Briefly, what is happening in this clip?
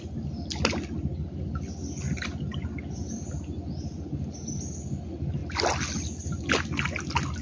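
Water sloshing and splashing around a person wading chest-deep through floodwater, with a few sharper splashes, and birds chirping repeatedly.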